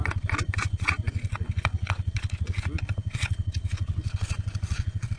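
A small hand tool scraping and clicking through campfire ash and charcoal, in short irregular strokes, over a steady low pulsing hum.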